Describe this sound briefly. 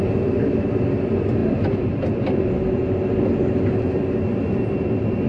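Excavator engine and hydraulics running steadily at working revs, heard from inside the cab.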